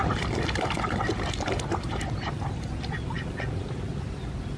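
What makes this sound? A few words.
duck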